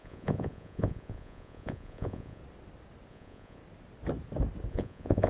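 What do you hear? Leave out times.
Knocks and clatter of gear and paddle handling against a kayak hull.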